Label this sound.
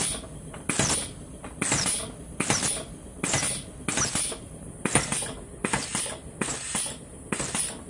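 drop press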